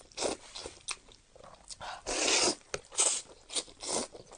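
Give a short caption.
Close-up slurping of spicy wide noodles out of chili broth, a string of long, noisy sucks with wet chewing in between.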